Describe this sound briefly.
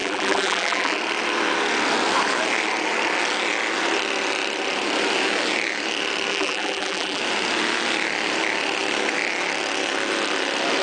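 Several Bandolero race cars' small engines buzzing at racing speed as the pack laps the track, their pitch wavering as cars pass.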